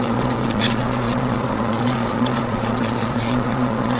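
Fingers working open the flap of a cardboard playing-card tuck box: faint scratchy rustles and a few light clicks of paperboard, over a steady low hum.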